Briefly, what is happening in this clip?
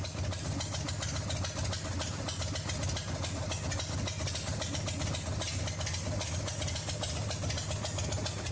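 Harley-Davidson Shovelhead V-twin engine idling steadily, with a fast, even beat of firing pulses.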